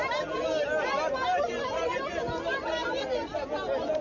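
A crowd of people talking over one another loudly, many voices at once with no single speaker standing out.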